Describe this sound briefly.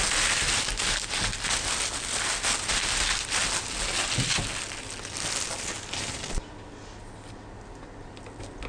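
Thin disposable plastic gloves crinkling and a bamboo sushi rolling mat rustling as hands roll and press a sushi roll, with many small crackles and clicks.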